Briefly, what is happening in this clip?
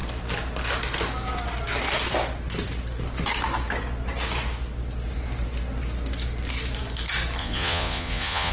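Foil 2021-22 Upper Deck Artifacts hockey card packs being opened and the cards shuffled by hand, giving irregular sharp crinkles and rustles, over a steady low hum.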